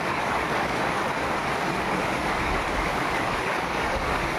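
Heavy rain pouring down, a loud, steady hiss with no let-up.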